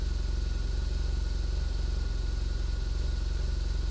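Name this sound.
motorcycle engine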